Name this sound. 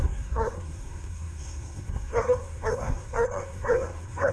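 dog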